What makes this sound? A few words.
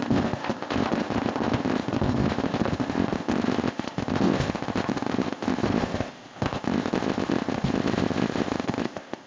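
fireworks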